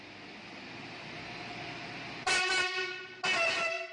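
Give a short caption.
Alstom Coradia train horn sounding three short blasts as the train departs.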